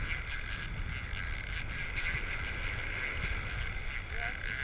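Wind buffeting the microphone over surf washing up the beach: an uneven low rumble under a steady hiss.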